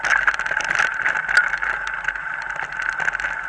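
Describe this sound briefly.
Mountain bike riding over a rocky dirt trail, picked up by a camera mounted on the bike or rider: a steady whir with constant rattling and sharp clicks as the wheels hit stones and bumps.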